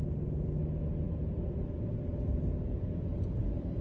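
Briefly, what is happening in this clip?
Steady low rumble of a car driving in city traffic: engine drone and tyre noise.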